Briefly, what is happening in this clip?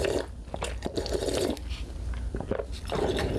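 Kimchi stew ramen noodles being slurped and chewed close to the microphone.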